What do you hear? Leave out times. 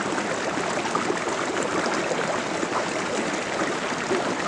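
Shallow creek water rushing and rippling over a stony bed, a steady unbroken sound with no pauses or separate events.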